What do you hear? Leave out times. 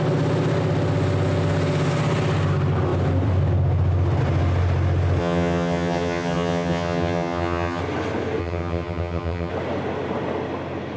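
Diesel locomotive hauling passenger carriages, approaching and passing close by.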